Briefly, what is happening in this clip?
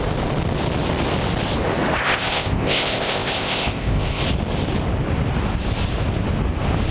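Freefall wind rushing over the camera microphone during a tandem skydive: a loud, steady roar.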